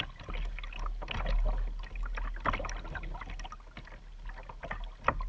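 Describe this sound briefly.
Double-bladed kayak paddle dipping and splashing stroke after stroke, with water dripping off the blades and lapping against the plastic hull of a Vibe Yellowfin 100 sit-on-top kayak.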